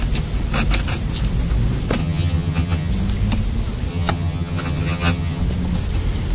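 Knife blade carving into a green stick, cutting out the wood between scored X cuts to form a pot-hanger notch: faint, scattered scrapes and ticks of the blade slicing wood, over a low steady rumble.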